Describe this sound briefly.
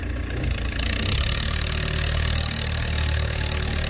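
Diesel engine of a 1979 Allis-Chalmers 715B backhoe loader running under varying load, revving up and easing off while it pushes snow and lifts the front bucket. A steady whine comes and goes over the engine.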